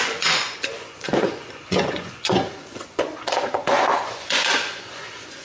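An irregular series of about a dozen sharp clicks and knocks of kitchenware being handled at the stove, dying away near the end.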